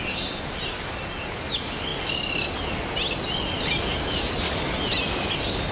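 Forest ambience: a steady hiss of background noise under many short, high bird chirps and whistles.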